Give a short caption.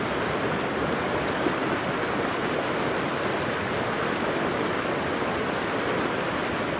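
Wide, low waterfall: water pouring over a broad rock ledge into a river, a steady, even rush without breaks.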